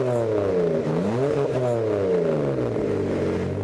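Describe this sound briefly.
BMW E60 530i's 3.0-litre straight-six being revved repeatedly through an aftermarket dual exhaust with quad tips. First come a few quick blips.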